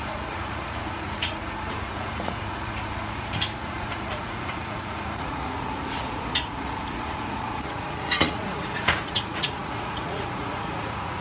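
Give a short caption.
Sharp metallic clinks and knocks at irregular intervals, metal tools and pieces striking one another, over a steady mechanical drone in a brass-casting workshop.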